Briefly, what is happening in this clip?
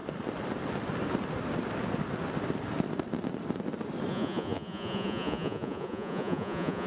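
Many fireworks going off at once across a city: a continuous, dense crackling and popping with frequent bangs, and a few brief high whistles.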